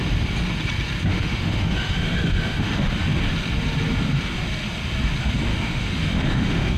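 1921 Peter Witt electric streetcar rolling slowly on its track: a low rumble of steel wheels on the rails with a few sharp clicks, growing a little louder near the end as the car comes closer.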